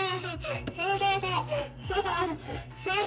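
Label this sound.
child laughter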